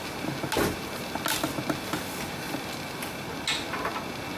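A handful of light clicks and knocks, about five spread out, with one duller thump about a second in: a metal side bracket and 8 mm screw being handled and fitted against the wooden frame of a bedside crib.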